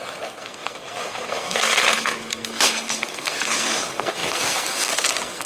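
Dry leaves and palm fronds crunching and crackling, starting about one and a half seconds in, with a sharp snap about a second later.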